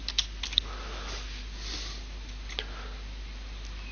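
Computer keyboard keys tapped quickly as a password is typed: a short run of faint clicks in the first second, then two more single clicks later on.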